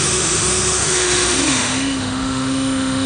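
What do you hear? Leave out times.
Huina radio-controlled excavator's small electric motors whining as the boom, arm and bucket move, the whine stepping up and down in pitch as each motion starts and stops.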